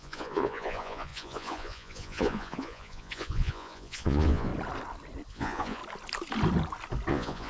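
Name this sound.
kayak paddle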